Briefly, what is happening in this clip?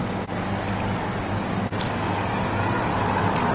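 Steady low hum and hiss of a running machine.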